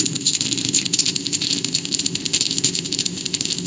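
Many quartz Swatch watches ticking at once: a dense, irregular clatter of sharp clicks over a low steady hum. This ticking noise is what the makers admit is the Swatch's one real defect.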